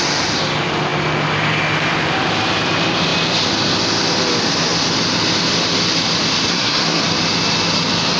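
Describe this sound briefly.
Steady outdoor din of vehicle engines and road traffic, a continuous rushing noise with a low engine hum underneath.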